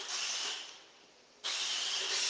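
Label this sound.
robot motor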